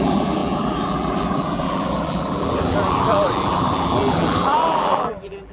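Handheld propane torch burning with a loud, steady rush as it heats thermoplastic pavement markings so they melt and bond to the asphalt; it cuts off suddenly about five seconds in.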